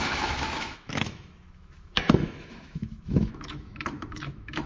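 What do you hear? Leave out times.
Steel tools working on a Ford 7710 tractor's front wheel: sharp clanks, each ringing briefly, as a long breaker bar cracks the wheel nuts loose.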